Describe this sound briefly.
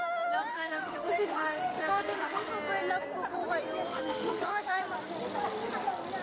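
Speech: women talking close to the microphone, with background chatter.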